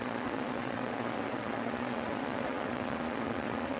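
Steady room tone: an even hiss with a low steady hum, typical of a room's ventilation or air handling.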